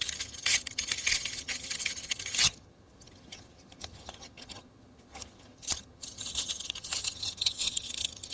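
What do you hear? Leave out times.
Fingers crushing and tearing apart pieces of cured construction foam, a crunchy crackle like cotton candy or meringue.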